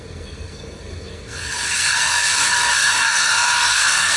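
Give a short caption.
Steel pinion gear being ground against a thin abrasive disc spinning on a bench grinder: a loud, steady, high grinding hiss in several spells with short breaks between them.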